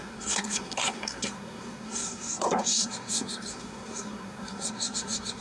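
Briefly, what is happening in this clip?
Wax crayon scratching on paper in short back-and-forth colouring strokes.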